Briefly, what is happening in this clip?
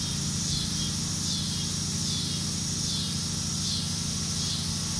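Insects calling outdoors.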